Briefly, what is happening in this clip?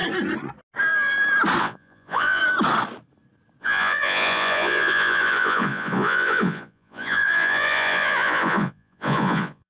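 Horses whinnying.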